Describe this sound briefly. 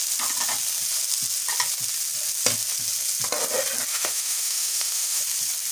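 Shredded cabbage and carrots sizzling in hot ghee in a metal wok, with a steady hiss. A slotted metal spatula scrapes and knocks against the pan now and then as the vegetables are stirred.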